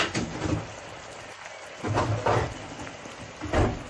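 A few short knocks and scrapes of a wooden spatula working in a non-stick frying pan of simmering curry sauce.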